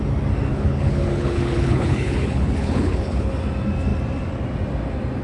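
Steady road-traffic noise: the hum of passing vehicle engines and a continuous rush, a little louder in the first half.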